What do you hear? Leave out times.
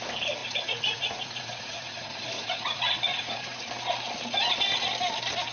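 Six-week-old French bulldog puppies scuffling and playing over a toy on paper sheets.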